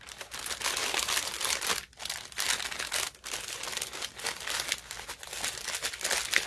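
Paper packaging crinkling and rustling as it is carefully unwrapped by hand: a translucent paper wrapper and a brown kraft paper bag. A near-continuous crackly rustle, with short pauses about one and a half and three seconds in.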